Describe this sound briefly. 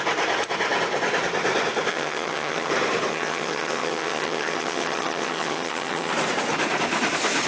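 Sierra Railway No. 28, a Baldwin 2-8-0 steam locomotive, passing with a freight train under steam: a rapid exhaust beat over the clatter of wheels on rail.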